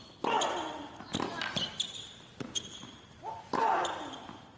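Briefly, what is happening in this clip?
Tennis rally on a hard court.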